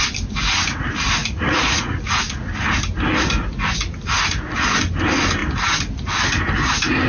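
Razor shaving through lathered stubble: faint, short scraping strokes repeated about three times a second.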